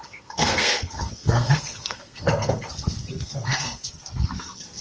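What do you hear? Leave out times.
A wolfhound and a Weimaraner play-fighting: irregular bursts of growls and grunts as the two dogs wrestle.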